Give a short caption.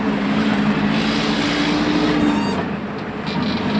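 Engine and road noise heard from inside a moving vehicle.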